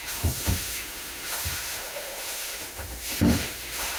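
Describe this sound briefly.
Kitchen tap running into a sink while bowls are rinsed out, with scattered knocks and clatters of the bowls.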